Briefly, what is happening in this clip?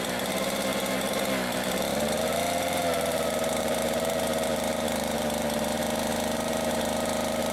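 A Mall 8 two-man chainsaw's engine running without cutting.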